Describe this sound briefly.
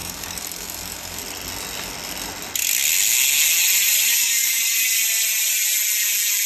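Carbon-Ti X-Hub SP freehub on a mountain bike rear wheel, a 56-tooth ratchet ring worked by four pawls.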